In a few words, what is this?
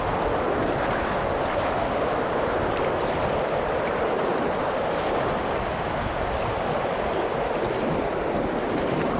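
river rapids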